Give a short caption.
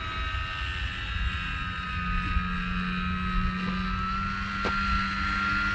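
Electric motor and enlarged propeller of a Dynam Cessna 188 RC model plane whining steadily in flight, its pitch drifting slowly up and down, over low wind rumble on the microphone.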